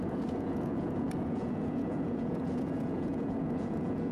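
Steady cabin roar of an Airbus A320 in flight, heard by the window over the wing: an even rush of engine and airflow noise with faint steady tones in it.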